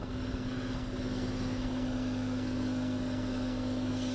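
Fishing boat's engine running at a steady speed, a loud, even hum.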